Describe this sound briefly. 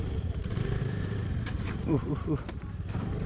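Motor scooters running steadily at low speed over a rough dirt-and-rock trail.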